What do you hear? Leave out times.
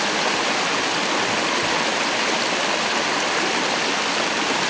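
Water from a broken underground water main rushing and gushing up through broken street asphalt and running along the roadway.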